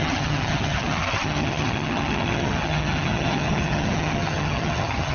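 Wind buffeting a phone's microphone with a fluctuating low rumble, over a steady rush of water churned by a pickup truck wading through a muddy creek.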